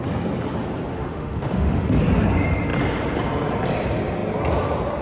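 Badminton rally: rackets striking the shuttlecock, a series of sharp hits about a second apart, echoing in a sports hall.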